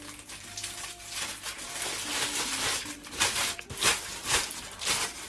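Sheet of parchment paper being scrunched and crumpled in the hands: a continuous crackling rustle, with louder crinkles from about three seconds in. The paper is crumpled to make it soft and pliable.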